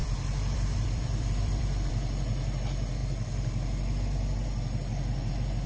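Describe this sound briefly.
1986 Chevrolet C-10's 383ci V8 idling steadily, a low, even running sound with no revving.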